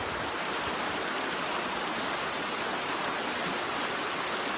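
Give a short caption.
Mountain trout stream running over rocky riffles and small rapids: a steady wash of moving water.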